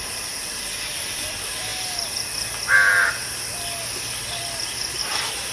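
A single harsh crow caw about three seconds in, over a steady high-pitched insect drone and a few faint short bird chirps.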